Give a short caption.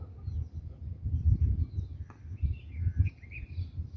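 Many birds chirping in short scattered calls, over a gusting rumble of wind on the microphone.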